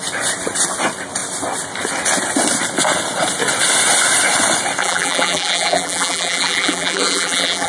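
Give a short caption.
Dogs playing and trotting over a carpet of dry fallen leaves: a faint, crackly rustle and crunch of leaves under their paws.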